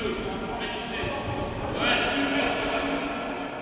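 Indistinct voices in a large, echoing sports hall, with one louder voice about two seconds in.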